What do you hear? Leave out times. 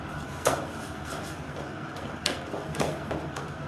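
Shrink-wrapped Topps Star Wars Masterwork trading-card boxes being shifted, picked up and set down: a series of irregular knocks and taps.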